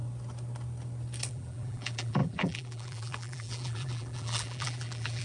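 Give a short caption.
Thin sheet of hot-foil transfer foil crinkling as it is handled and folded.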